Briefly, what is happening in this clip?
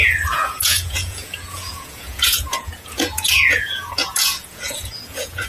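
Close-up chewing of crispy deep-fried frog, with sharp crunches and clicks from the mouth scattered through.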